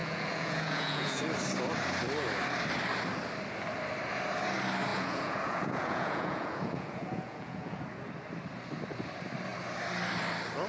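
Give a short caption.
Police motorcycles of a motorcade escort riding past on a city street, their engines running steadily.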